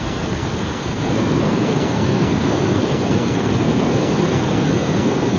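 Steady, loud rush of flowing water, growing a little louder about half a second in.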